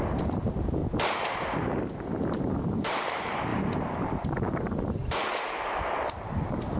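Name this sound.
pistol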